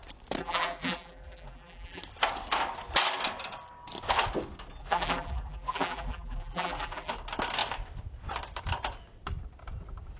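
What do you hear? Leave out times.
Hammer knocks on framing lumber: irregular runs of sharp blows driving and setting nails in a wooden beam.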